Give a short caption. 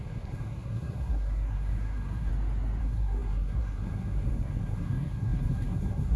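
Car engine idling, a steady low hum, with brief voices in the background.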